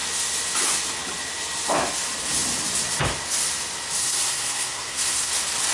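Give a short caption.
Aluminium foil being pulled from its box, torn off and crinkled as it is pressed down over a plate.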